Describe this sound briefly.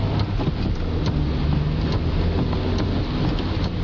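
Inside a car moving in heavy rain.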